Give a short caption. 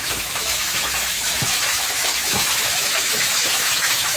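Steady rushing water, a smooth hiss that grows slowly louder.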